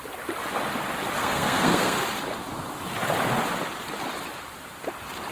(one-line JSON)
{"title": "Waves at Playa Muchavista, Alicante, Hiszpania - (12) BI Waves, really close", "date": "2016-11-04 16:08:00", "description": "Binaural recording of waves, while sitting in the water.\nZoomH2, Soundman OKM", "latitude": "38.42", "longitude": "-0.39", "timezone": "Europe/Madrid"}